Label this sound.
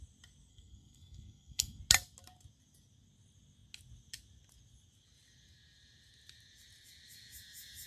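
campfire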